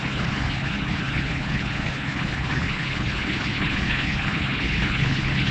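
Automatic tunnel car wash running: a steady hiss of water spray over a low, even machine hum, getting slightly louder near the end.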